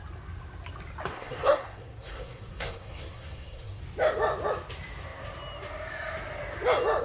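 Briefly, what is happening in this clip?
A dog barking: several short barks at irregular intervals, some coming in quick pairs.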